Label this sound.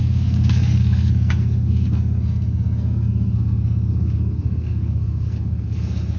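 rumble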